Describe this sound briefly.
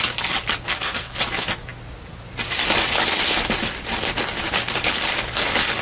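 A plastic mailer bag and its paper wrapping crinkling and tearing as a package is opened by hand, in irregular crackly handling noise.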